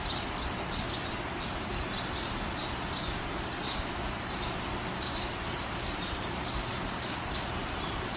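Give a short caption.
Outdoor ambience.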